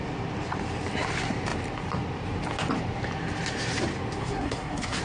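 Paper being handled: pages of an old printed booklet turning and papers being moved on a stack. It comes as a scatter of short rustles and light taps, about eight in all, over faint steady room noise.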